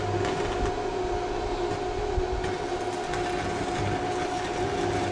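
Steady machine hum holding two even tones, with a few faint clicks.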